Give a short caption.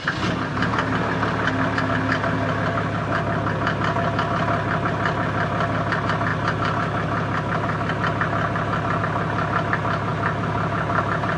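Mercedes W126 300SDL's OM603 3.0-litre inline-six turbodiesel cold-starting at −2 °C.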